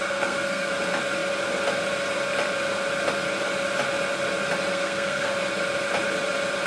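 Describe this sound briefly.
A small motor running steadily, a constant whirring hum with a fine rapid rattle, unchanging throughout.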